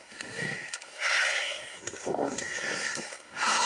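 A walker's breathing close to the microphone while on the move: hazy puffs of breath, the strongest about a second in and again near the end.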